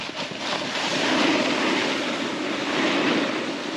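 Steady scraping hiss of edges sliding down a hard, icy ski slope, mixed with wind rushing over the microphone. The sound is briefly choppy at the very start.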